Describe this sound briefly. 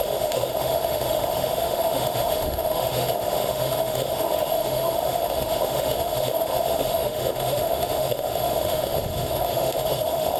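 Steady wind rush on the microphone and tyre hum from a bicycle ridden along tarmac, at an unbroken level throughout.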